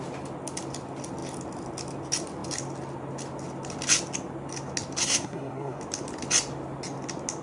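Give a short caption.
Irregular small clicks and scrapes as an opened relay's contacts are worked and cleaned by hand, over a steady low hum.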